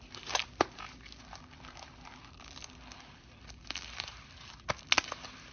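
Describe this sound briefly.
Sticky homemade clear slime, fluffy with air bubbles, squished and stretched by hand, making irregular sharp squelching clicks and pops.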